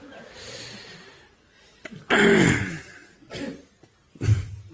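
Laughter fading out, then a short loud burst of a person's voice with a falling pitch about two and a half seconds in, followed by two softer short vocal sounds.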